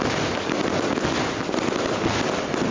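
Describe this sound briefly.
Aerial fireworks in a dense, unbroken barrage of bursts and crackling.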